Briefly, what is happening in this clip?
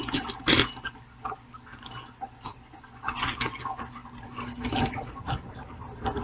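A person chewing crunchy breaded popcorn shrimp close to the microphone.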